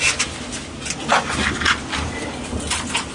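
Kitchen knife cutting a tomato held in the hand over a metal bowl: a string of short, irregular slicing clicks, with chopped pieces dropping into the bowl.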